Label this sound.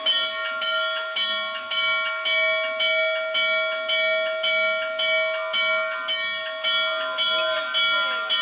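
locomotive bell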